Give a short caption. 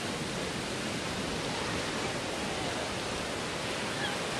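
Heavy ocean surf from a stormy sea, waves about three metres high, breaking and foaming water rushing up the beach.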